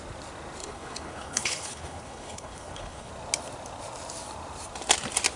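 Small metal clicks and scrapes of a screwdriver and loose parts as the position finger is unscrewed and worked free from a Singer 306 sewing machine's hook assembly. A few scattered faint ticks come first, then a quick cluster of sharper clicks near the end, over a steady low hum.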